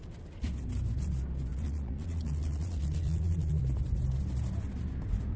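Paint roller loaded with white paint rubbing over a rough concrete wall: a steady rasping scrub that starts under half a second in and carries on over a low rumble.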